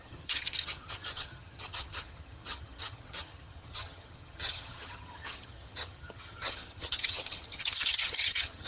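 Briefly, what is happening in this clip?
Aerosol spray paint can hissing in many short bursts, with a longer run of bursts late on before it stops.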